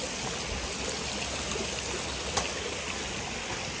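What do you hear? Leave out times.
Steady rush of flowing water from a creek or falls.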